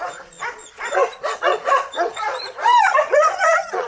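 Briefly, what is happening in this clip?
Dogs barking and yapping over one another in a continuous clamour, mixed with whimpers and a few whining calls that bend in pitch.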